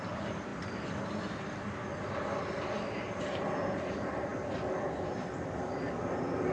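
A steady engine drone that grows gradually louder.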